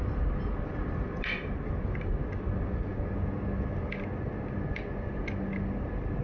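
Scattered light clicks and taps of a metal push-button switch being handled and set down on a wooden tabletop, the sharpest a ringing click about a second in, over steady low background noise.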